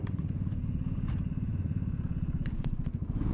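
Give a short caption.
Helix 150 go-kart's 150cc four-stroke engine running as the kart is driven, its pitch rising and falling with the throttle.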